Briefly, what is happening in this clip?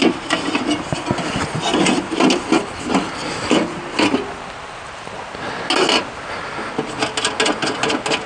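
Thin titanium wood-stove panels and parts being handled and fitted together: scattered light clicks, taps and rattles of metal.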